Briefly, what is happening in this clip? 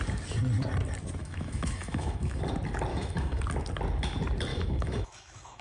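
Dogs moving about and playing, with a busy patter of clicks and knocks and a dog's vocal sounds now and then.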